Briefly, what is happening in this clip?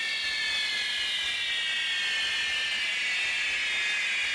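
Whistling ground fireworks: several shrill whistles sounding together over a steady hiss, their pitch sliding slowly lower as the whistle charges burn down.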